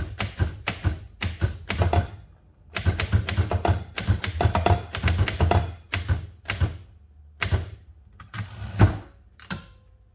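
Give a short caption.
Olivetti M20 manual typewriter being typed on: bursts of rapid key strikes, each a sharp clack, separated by short pauses between words and lines, with the carriage returned to start new lines.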